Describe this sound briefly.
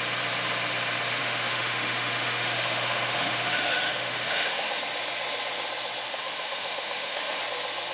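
Bench belt sander running, with a metal part held against its belt and sanded.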